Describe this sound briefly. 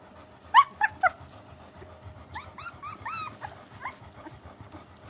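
A litter of young puppies yipping and squealing.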